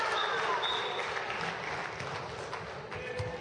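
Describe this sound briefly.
Handball match sounds in a sports hall: the ball bouncing on the hard court floor, sneakers squeaking and players' voices, all echoing in the hall.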